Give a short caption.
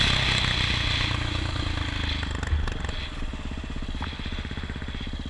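A vehicle engine running steadily.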